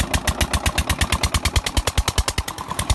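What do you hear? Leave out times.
Diesel tubewell engine running with a rapid, even exhaust beat just after being started, driving the irrigation pump.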